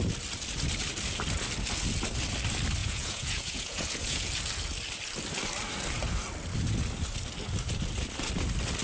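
Mountain bike being ridden over rough, wet ground: an uneven tyre rumble with frequent knocks and rattles from the bike, and wind buffeting the microphone.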